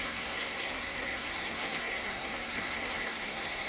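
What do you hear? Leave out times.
Band sawmill running and cutting through a teak log.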